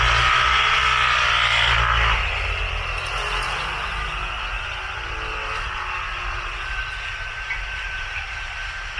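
A vehicle passing close by, loudest about one and a half seconds in and fading out within the next second, leaving steady city background noise.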